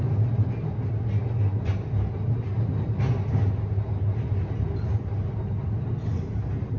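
TECO Line electric streetcar running along its track, heard from the front cab: a steady low rumble, with a couple of light clicks.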